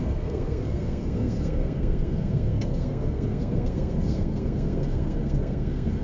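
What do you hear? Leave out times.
Steady low rumble of a bus's engine and tyres heard from inside the moving bus, with a few faint clicks and rattles.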